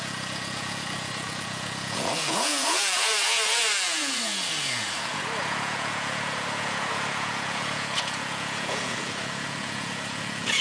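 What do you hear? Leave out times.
Sport bike engine idling.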